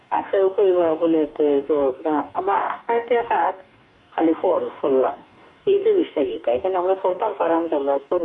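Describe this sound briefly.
A caller talking over a telephone line, the voice thin and narrow as heard through a phone connection, speaking in phrases with short pauses.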